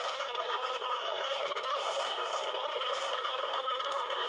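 Plastic toy dump trucks rolling and scraping over gravel: a steady, dense rattle of hard plastic wheels and bodies on small stones.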